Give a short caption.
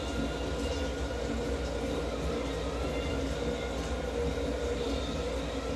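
A steady low mechanical rumble and hum that runs on without a break.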